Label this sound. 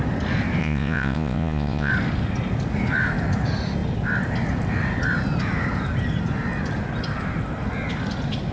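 crow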